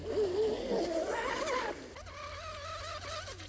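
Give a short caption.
Electric RC racing catamaran (brushless 1800 kV motor on 6S, two-blade prop) running flat out: a high motor whine wavering in pitch.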